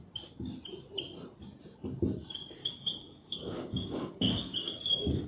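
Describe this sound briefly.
Writing on a board: a run of short, squeaky pen strokes at an uneven pace, with faint scratching between them.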